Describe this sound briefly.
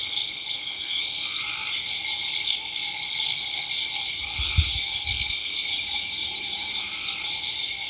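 Evening chorus of crickets and other insects, a steady high-pitched drone, with frogs trilling steadily lower down.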